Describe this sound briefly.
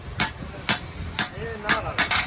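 Hand hammer striking a chisel held on a steel spade blade over an anvil.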